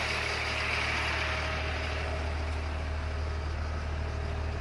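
Caterpillar 3116 turbo diesel of an LMTV truck idling steadily while its central tire inflation system pumps up the tires.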